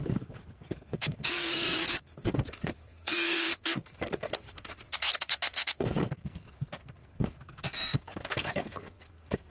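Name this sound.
cordless drill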